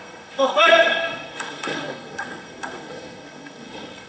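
A short, loud shout about half a second in, then four or five light ping-pong ball bounces, ticking at uneven intervals as a player bounces the ball before serving.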